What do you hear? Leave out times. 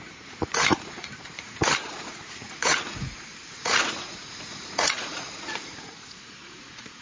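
Vapalux M320 kerosene pressure lantern being pumped by hand.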